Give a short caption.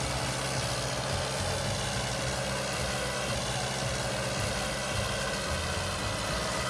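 Farm tractor's engine running steadily as it pulls a row cultivator through the field.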